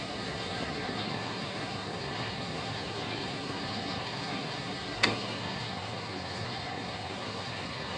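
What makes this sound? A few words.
truck engine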